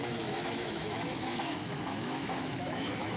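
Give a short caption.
A field of stock cars, unmodified production cars over 1800 cc, with their engines running and revving together, the pitch wavering up and down throughout.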